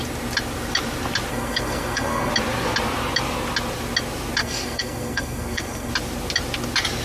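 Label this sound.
turn signal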